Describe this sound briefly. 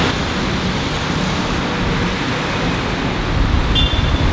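Street traffic: a steady rumble of passing cars, with wind buffeting the microphone.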